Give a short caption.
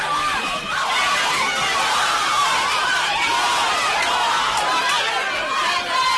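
Boxing crowd shouting and cheering, many voices yelling at once.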